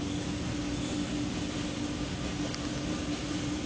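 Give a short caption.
Steady industrial background drone with a low hum.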